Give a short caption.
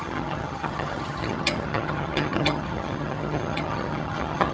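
Small 15-inch-gauge railway carriage rolling slowly along the track, heard from on board: a steady rumble of wheels on rail with irregular clicks and clanks from rail joints and couplings.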